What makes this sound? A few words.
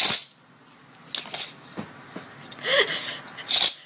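tape measure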